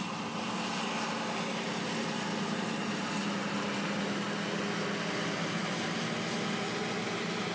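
Combine harvester passing close by while harvesting wheat: a steady, pretty loud engine and machine drone that swells in the middle and eases off toward the end.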